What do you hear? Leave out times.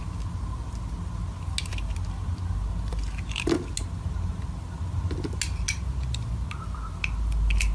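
Blade cutting into a bar of marbled soap, with scattered sharp, crisp clicks and cracks as the soap is sliced and small pieces break away, over a low handling rumble.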